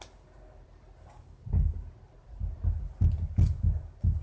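Handling noise from tarot cards being sorted close to the microphone: a light click, then a run of six or seven dull, low thumps with faint card rustle, as the cards and booklet knock against the surface.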